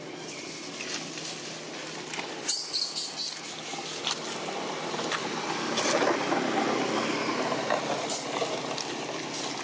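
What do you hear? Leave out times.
Dry leaf litter rustling and crackling as long-tailed macaques move over it.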